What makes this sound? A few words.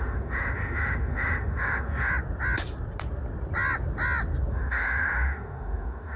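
crow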